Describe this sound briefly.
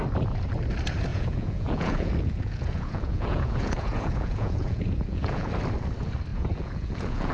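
Wind buffeting a rider-mounted camera's microphone and knobby mountain-bike tyres rumbling over a gravel dirt trail at speed, with frequent short knocks and rattles from the bike over bumps.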